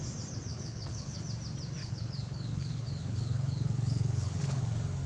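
A bird's rapid trill of short high chirps that slows and falls in pitch, fading out about two and a half seconds in, then a few scattered chirps. Under it runs a steady low motor rumble that swells around three to four seconds in.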